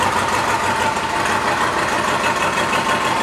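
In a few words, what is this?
motorcycle engine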